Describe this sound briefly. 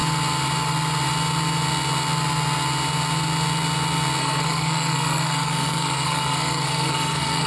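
Electric motors and propellers of a multirotor model aircraft hovering, heard from a camera mounted on the craft itself: a steady buzz with a high whine holding an even pitch.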